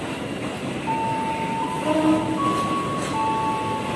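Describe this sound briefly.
Kereta Ukur Jalan Rel (track-recording train) rolling slowly into the platform and coming to a stop.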